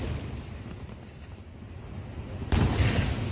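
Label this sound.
fireworks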